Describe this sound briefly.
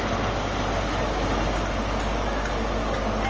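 Class 43 HST power car's diesel engine running with a steady low hum as the train draws into and stands at the platform.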